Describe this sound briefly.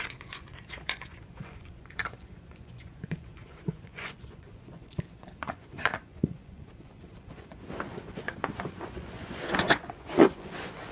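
Scattered clicks and knocks of the plastic pegs and drawers of a Nina Ottosson Dog Casino wooden puzzle board as a small dog works it.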